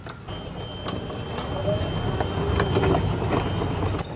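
Golf cart pulling away and driving on a dirt track: a low rumble of the running gear that grows steadily louder, with a thin steady high whine over it and a few light clicks and rattles.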